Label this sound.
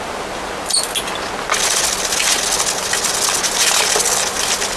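sanding sponge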